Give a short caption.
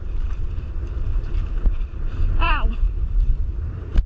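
Mountain bike ridden fast down a dirt trail: wind rushing on the microphone and tyres rumbling and clattering over the ground. A few brief whoops come through.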